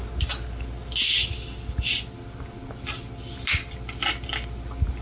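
Plastic soda bottle being twisted open: a short fizzing hiss of escaping carbonation about a second in, then a few sharp clicks from the plastic cap.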